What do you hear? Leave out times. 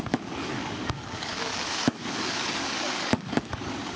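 Aerial fireworks display: shells bursting with sharp bangs, scattered irregularly and at times in quick clusters of several, over a continuous noisy background.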